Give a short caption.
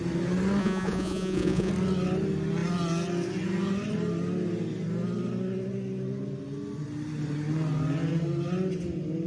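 Stock car engines racing hard around an oval, several cars at once, the engine pitch repeatedly rising and falling as cars accelerate past and back off for the bends.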